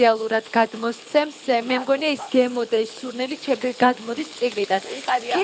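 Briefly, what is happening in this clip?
A woman talking steadily, with a continuous sizzle of food frying in a pan underneath.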